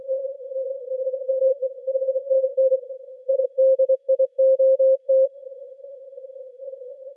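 Morse code (CW) on the 80 m band, heard through a Yaesu FTdx10 transceiver with a narrow CW filter: a hissy band of noise at one pitch with faint keyed signals in it. About three and a half seconds in, a strong station's tone comes through loud and clear for about two seconds, keyed in several dits and dahs.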